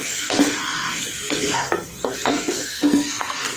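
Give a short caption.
Chicken pieces and onions sizzling in oil in a steel pot while a spatula stirs them, clicking and scraping against the pot's sides and base.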